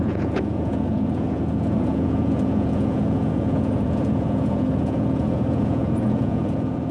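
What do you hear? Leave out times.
John Deere tractor engine running steadily, heard from inside the cab.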